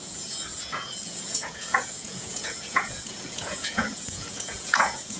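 Four-colour printing machine running, with a short, sharp sound repeating about once a second and a fainter one in between each, over a faint steady hiss.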